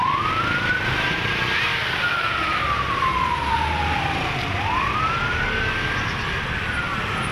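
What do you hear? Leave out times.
Emergency vehicle siren on a slow wail: each cycle rises quickly.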